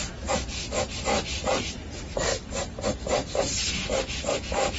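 Pencil sketching lightly on paper: a run of faint short scratchy strokes, about four a second, with a brief pause near the middle.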